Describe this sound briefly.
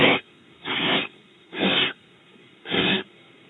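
Barn owl nestling giving its harsh begging hisses ('snoring' calls) at the nest.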